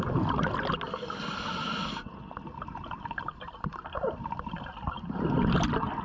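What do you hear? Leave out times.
Scuba diver breathing underwater through a regulator.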